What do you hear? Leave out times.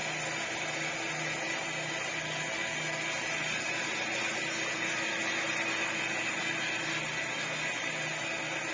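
Metal lathe running steadily.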